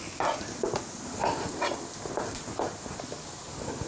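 Chef's knife chopping tomatoes on a plastic cutting board: a series of separate, irregular light knocks as the blade strikes the board.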